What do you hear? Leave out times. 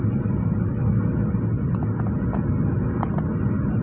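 Steady cabin noise of a Boeing 737-800 descending on approach: the rush of airflow and the CFM56-7B engines running, with a thin high whine held over a loud low rumble.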